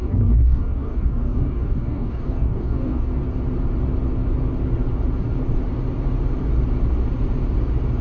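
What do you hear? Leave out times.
A car driving on a motorway: a steady low road and tyre rumble with a faint hum.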